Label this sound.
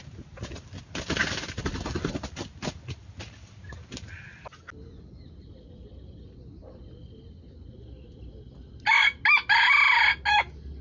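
rooster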